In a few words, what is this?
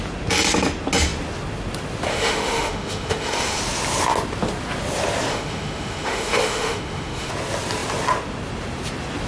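hairbrush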